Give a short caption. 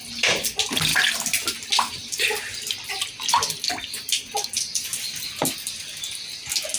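Water splashing and slapping as red tilapia thrash in shallow pond water and a hand grabs at them; irregular splashes.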